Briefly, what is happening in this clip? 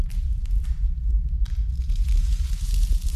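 A steady deep rumble.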